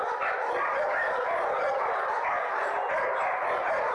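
Many dogs barking at once in shelter kennels, a steady, dense din with no breaks.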